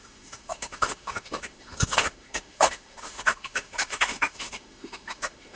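A dog eating kibble from a plastic slow-feed bowl: faint, irregular crunching and clicking as she works the food out from between the bowl's ridges.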